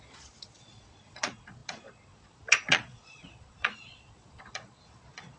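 Handmade wooden door latch on a wooden door being worked by hand: a series of irregular sharp wooden clicks and knocks as the handle and latch bar move, the loudest about two and a half seconds in.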